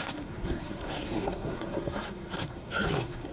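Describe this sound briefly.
Radio-controlled scale rock crawler working over rocks: a faint high motor whine under its drivetrain grinding, with tyres and chassis scraping and knocking on stone.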